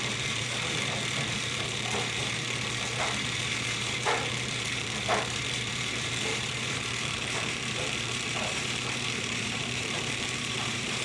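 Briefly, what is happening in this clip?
A steady low hum and hiss with a few short, light clicks of homemade dominoes being set down by hand.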